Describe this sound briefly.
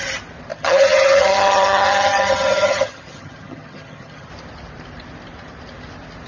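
Battery-powered handheld strapping tool tensioning and sealing a plastic strap around a baled stack of clothes: two short motor whirs.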